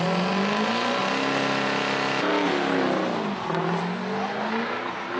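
Pickup truck engines held at high revs, with the pitch gliding up and down, as the trucks spin their rear tyres in burnouts and donuts. The sound changes abruptly about half a second in and again about two and a half seconds in, as one clip gives way to another.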